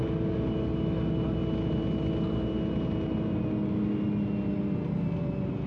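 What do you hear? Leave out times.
Engine of a MAN NL 273 T3 LPG city bus running.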